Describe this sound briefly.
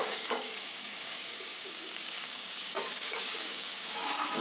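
Potato, capsicum and onion sabzi sizzling steadily in oil in a steel kadhai, while a steel ladle stirs it, scraping and clinking against the pan.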